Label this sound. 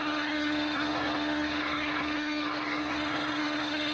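machinery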